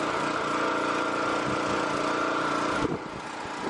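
Small petrol engine of a pressure washer running steadily, with a brief drop in level about three seconds in.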